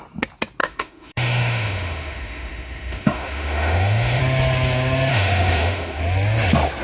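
A few sharp clicks, then a small engine running and revving, its speed rising and falling several times.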